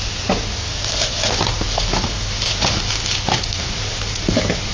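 Onions and spices frying in butter in a wok, with scattered sharp crackles and small clicks over a low steady hum.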